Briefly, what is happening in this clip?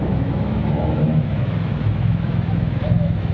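Motorcycle engine running at low speed with a steady low hum, faint voices in the background.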